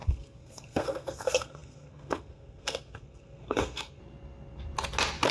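Product box being opened and its packaging handled: scattered rustles, clicks and knocks, a few of them sharp.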